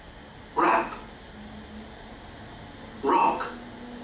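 A voice saying two short single words, one about a second in and one about three and a half seconds in, with quiet pauses between them: vocabulary words read out one at a time for the listener to repeat.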